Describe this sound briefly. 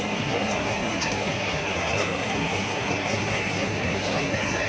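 Combine harvester's engine running steadily while its header reel, cutter bar and auger work through standing paddy rice.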